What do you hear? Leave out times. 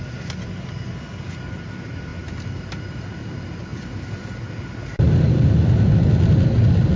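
Jet airliner cabin noise at a window seat: a steady hum with a faint whine.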